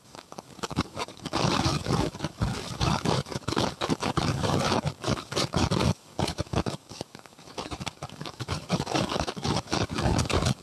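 Dry powdered dirt being crumbled and let fall by hand in a plastic bucket: a run of soft crackles and patters that dies down shortly before the end.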